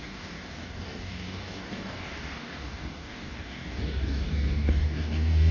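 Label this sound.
traffic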